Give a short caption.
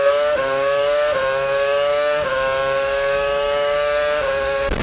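Onboard engine sound of the 2010 Renault R30 Formula One car's 2.4-litre V8 at high revs on a flying qualifying lap.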